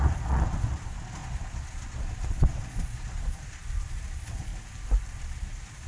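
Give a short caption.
Steady rain falling during a thunderstorm.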